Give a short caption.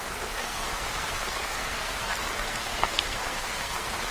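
Steady rain with scattered faint drop ticks, used as the masking track of a subliminal that hides affirmations beneath it.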